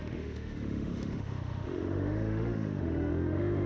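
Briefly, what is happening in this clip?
Small dirt bike engine running under way, its pitch rising and falling again and again as the throttle is opened and closed.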